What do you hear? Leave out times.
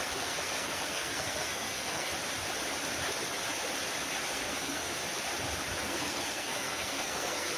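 Heavy tropical rain falling steadily: an even, unbroken hiss of water.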